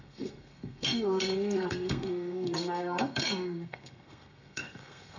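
A metal fork clinks several times against a plate with rice on it, from about a second in. At the same time a child hums one drawn-out, wavering note that stops just before four seconds. One more clink comes near the end.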